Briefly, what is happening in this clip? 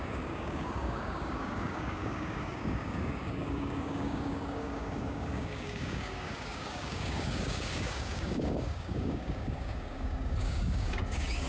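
LiAZ-5292 low-floor city bus drawing up close and idling with a deep, steady engine rumble.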